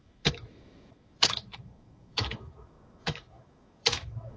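Single keystrokes on a computer keyboard, about seven short taps spaced unevenly, roughly one a second, while code is being edited.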